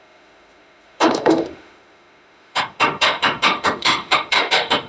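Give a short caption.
Stick (SMAW) welding with a 7018 rod on the steel patch plate of a dump truck bed: the arc's steady crackling sizzle.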